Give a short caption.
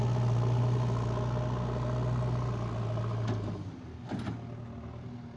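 JCB 3DX Eco backhoe loader's diesel engine running steadily under working load as the machine pushes brush and dirt with its front bucket.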